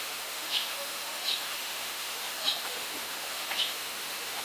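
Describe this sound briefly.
Eurasian tree sparrow chirping.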